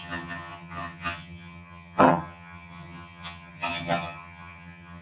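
Glass jars and metal jar lids clinking and knocking as the lids are set on three-litre jars of cucumbers. About ten short clinks, the loudest about halfway through.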